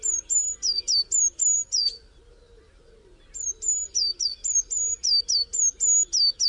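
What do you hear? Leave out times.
A small songbird singing.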